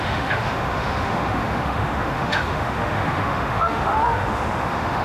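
Distant birds calling: a few short calls that bend slightly in pitch, a pair near the start and another pair a little after halfway, over a steady outdoor hiss. Two sharp clicks fall in between.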